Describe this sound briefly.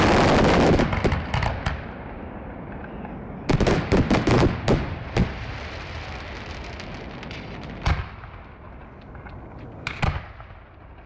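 Fireworks display's closing barrage: aerial shells bursting in a dense, continuous, very loud volley of bangs and crackle.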